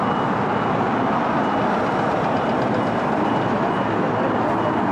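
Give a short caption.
Steady din of heavy construction machinery working, mixed with traffic noise, with a faint high-pitched beeping through much of it.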